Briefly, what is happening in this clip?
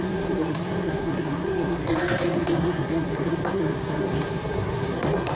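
A steel baking vessel being gripped with a pan gripper and lifted out of a pressure cooker.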